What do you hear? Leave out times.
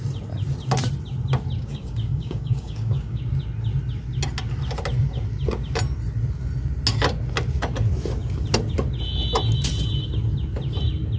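Ratcheting box-end wrench clicking in quick runs as a bolt is turned on the harvester's steel panel, with a few sharper metal clicks and knocks of the tool.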